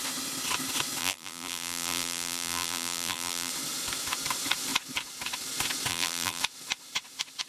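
Knife chopping green pepper on a plastic cutting board, the taps coming quicker near the end, over the steady hiss of meat sizzling in a frying pan.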